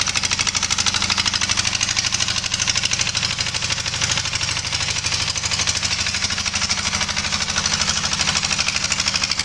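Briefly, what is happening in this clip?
Single-cylinder Lister diesel engine running steadily at a constant speed, its firing strokes making a fast, even beat.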